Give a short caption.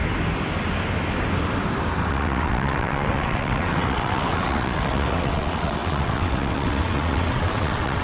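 Steady road traffic from cars on the multi-lane avenue beside the path.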